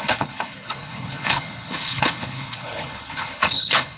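A handful of irregular clicks and knocks as a metal set-top box is handled and shifted on a wooden bench, with the loudest knock near the end, over a faint low hum.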